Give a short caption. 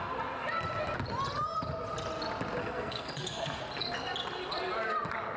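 Game sounds in a sports hall: a basketball bouncing on the court floor while players call out and shout during play.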